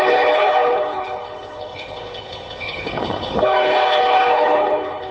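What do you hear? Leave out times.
Diesel freight locomotive's chime air horn sounding the grade-crossing pattern: two long blasts, one short.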